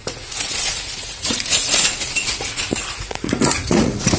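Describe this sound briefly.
Handling noise from assembling a four-pole moulded-case circuit breaker: scattered rustles and crinkles with light plastic clicks and knocks.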